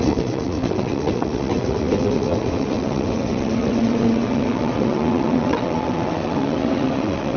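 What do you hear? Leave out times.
A JNR 113-series electric train pulling away and accelerating. The hum of its MT54 traction motors rises in pitch in steps, and the wheels click rhythmically over the rail joints.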